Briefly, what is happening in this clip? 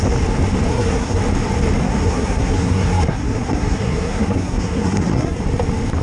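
Steady wind noise buffeting the microphone of a camera riding along on a bicycle, with a constant low hum underneath.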